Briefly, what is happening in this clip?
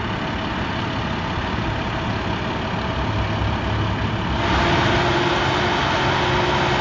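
An International 7500 crane truck's MaxxForce 10 diesel engine running steadily to drive the Elliott 1860 crane's hydraulics as the boom is raised and extended.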